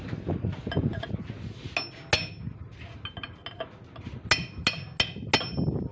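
Hammer striking a steel bar used as a drift against a water pump's shaft assembly, to tap parts home during reassembly. Sharp, ringing metal-on-metal strikes: two about two seconds in, then a quick run of four near the end.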